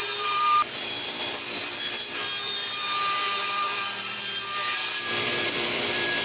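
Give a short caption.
Table saw switched on, its motor rising in pitch as it comes up to speed.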